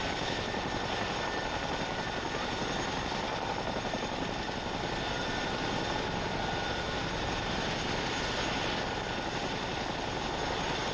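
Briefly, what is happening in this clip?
Boeing CH-47F Chinook running on the ground, its twin turboshaft engines and both tandem rotors turning: a loud, steady rush of rotor and engine noise with a high, even turbine whine over it.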